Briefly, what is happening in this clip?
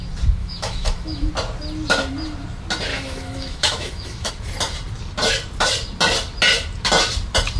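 Chopsticks and a metal spoon clicking against a ceramic bowl while noodle soup is eaten, with noodles being slurped.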